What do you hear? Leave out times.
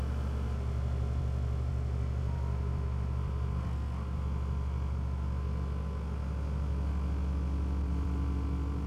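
12-inch Timpano TPT-2500 subwoofer playing a loud, steady low bass test tone while being pushed at about 1200 watts, near its 1250-watt RMS rating, in an RMS torture test.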